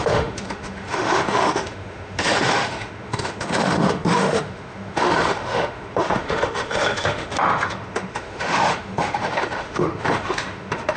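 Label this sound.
frost scraping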